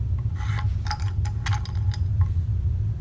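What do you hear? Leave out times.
Small wooden animal figures clicking and knocking against each other and against the wooden ark as they are lifted out and set down.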